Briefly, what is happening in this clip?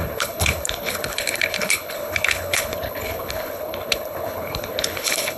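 Utility knife blade prying and scraping at a MiFi hotspot's plastic case and circuit board.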